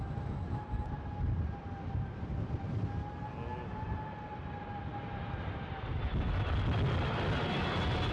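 Twin-engine jet airliner on final approach with its engines whining, over gusty wind rumbling on the microphone. The jet noise swells and grows louder from about six and a half seconds in as the aircraft nears overhead.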